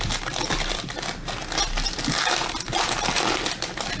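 Foil trading-card pack wrapper being torn open and crinkled by hand. Faint, with a run of crackles that is thickest in the second half.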